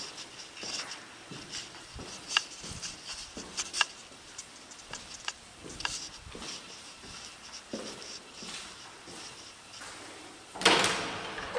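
Footsteps on a hard floor, one about every three quarters of a second, with light handling noise. About ten and a half seconds in comes a louder scrape, and a second follows a second later, ending in a short creak.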